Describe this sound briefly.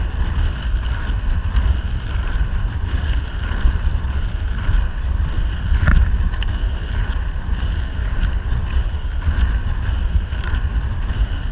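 Inline skate wheels rolling steadily over rough asphalt: a low rumble with a faint whir and wind on the microphone, broken by a few sharp clicks.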